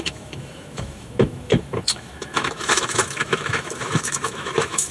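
Handling noise while eating from a takeout box: a few sharp clicks and taps, with a stretch of light crinkling and crackling in the middle.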